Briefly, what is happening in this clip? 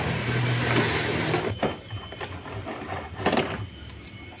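Screwdriver and hands working loose the plastic body panels of a Yamaha Vega ZR motorcycle.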